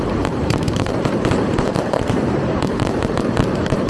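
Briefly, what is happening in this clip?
Aerial fireworks going off in a dense, unbroken stream of rapid bangs and crackles, with shells launching and bursting overhead.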